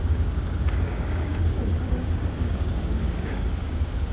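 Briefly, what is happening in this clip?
Street traffic: a steady low rumble of passing vehicles.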